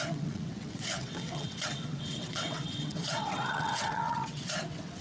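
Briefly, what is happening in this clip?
Cleaver chopping green onions on a wooden chopping block.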